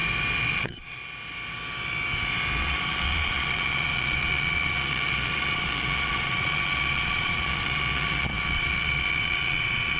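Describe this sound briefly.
Tour helicopter in flight: steady engine and rotor noise with a constant high whine.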